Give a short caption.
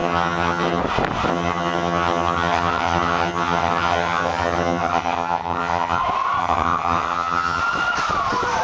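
Several Mossos d'Esquadra police van sirens sounding at once.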